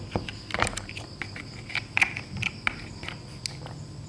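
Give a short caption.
Large plastic toy building blocks clicking and clattering as hands handle them and press them together.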